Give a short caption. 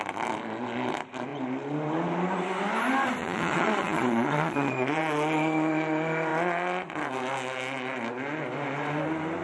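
Competition cars, among them a Mitsubishi Lancer Evolution and a small Fiat 126p, driven hard up a tarmac hill-climb one after another. The engines rev high, pitch climbing through each gear and dropping sharply at the shifts.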